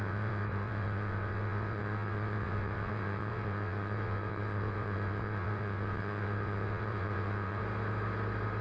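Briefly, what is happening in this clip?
A drone's electric motors and propellers running with a steady hum, picked up by its onboard camera.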